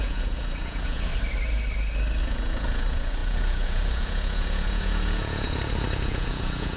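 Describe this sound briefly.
Small race kart engine running under load as the kart is driven, its pitch rising and falling repeatedly as the throttle is opened and eased off.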